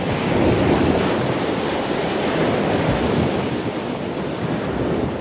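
Steady rushing noise of surf and wind, fading out at the end.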